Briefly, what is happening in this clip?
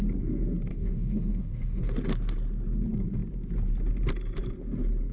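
Mountain bike riding over a dirt trail: a steady low rumble of tyres and riding noise, with a few sharp clanks and rattles from the bike as it goes over bumps.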